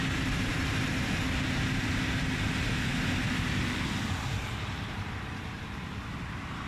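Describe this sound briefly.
DAF XF 510's PACCAR MX-13 straight-six diesel engine idling with a steady hum and a faint whine.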